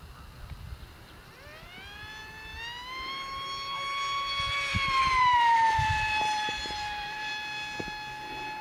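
Multiplex FunJet RC model jet's electric motor and pusher propeller whining in flight as it passes by. The whine climbs in pitch and grows louder from about two seconds in, is loudest a little past the middle, then drops in pitch as the plane goes past and holds steady.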